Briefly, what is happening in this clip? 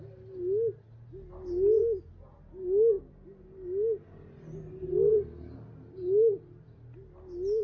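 Punai walik (fruit dove) lure call.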